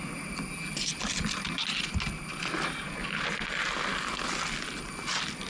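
Footsteps crunching through dry leaf litter and twigs on a forest floor, in two uneven bursts of crackling with a louder rustle near the end.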